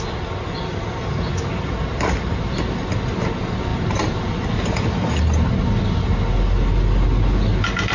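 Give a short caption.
Screws, a screwdriver and small metal parts being handled on a table saw's metal top: scattered clicks.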